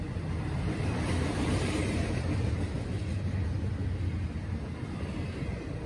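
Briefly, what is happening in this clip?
Double-stack container well cars of a Norfolk Southern intermodal freight train rolling past, a steady noise of steel wheels on the rails with the rattle of the cars.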